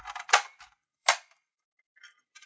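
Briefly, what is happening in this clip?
Plastic cover and clip tabs of a 2003 Chevrolet Trailblazer instrument cluster being pressed back into place by hand, giving a series of sharp plastic clicks and snaps at uneven intervals.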